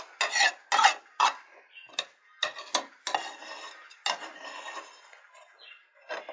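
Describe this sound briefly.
Metal spoon scraping and clinking against a bowl and a glass plate as sticky cookie batter is scooped out and dropped into mounds.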